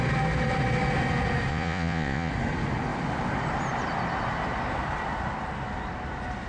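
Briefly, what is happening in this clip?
Electric locomotive-hauled double-deck passenger train running along the track and away, a rumble with a few steady tones that fades evenly as it draws off.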